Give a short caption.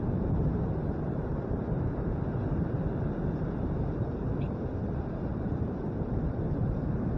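Wind buffeting the microphone over the steady low rush of surf breaking on the beach.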